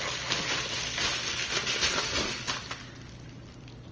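Plastic bubble-wrap packaging crinkling and rustling as it is pulled off a baitcasting reel, dying away about three seconds in.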